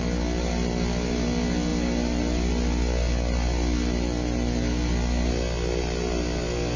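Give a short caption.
Steady electrical mains hum: a low buzz of evenly stacked tones over a faint hiss, unchanging throughout.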